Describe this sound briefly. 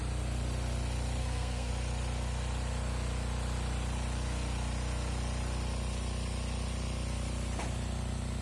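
Single-cylinder engine of a walk-behind two-wheel tractor running steadily, driving a CAEB mini round baler through its power take-off.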